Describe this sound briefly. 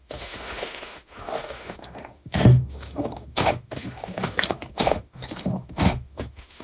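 Hands kneading and stretching thick slime, a dense run of crackly tearing and crinkling sounds over a low steady hum.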